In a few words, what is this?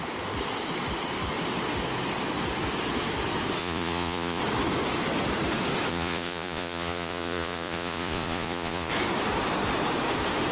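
ocean surf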